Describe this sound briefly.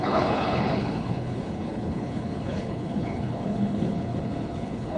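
Steady low rumble of a boat engine running.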